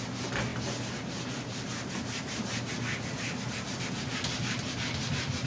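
Whiteboard eraser rubbing back and forth across a whiteboard: faint, rapid, even strokes of rubbing, several a second, as marker drawing is wiped off.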